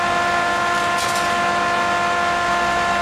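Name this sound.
car baler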